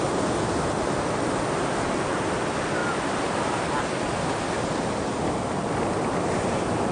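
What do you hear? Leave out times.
Ocean surf breaking and washing up on a beach: a continuous rush of water that swells and fades slowly as waves break.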